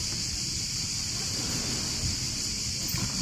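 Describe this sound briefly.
Steady chorus of cicadas in the pine trees, a high, even buzz that does not let up.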